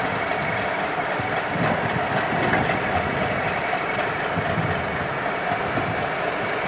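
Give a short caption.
Class 31 diesel locomotive, its English Electric 12SVT engine running steadily while shunting a rake of MGR coal hopper wagons.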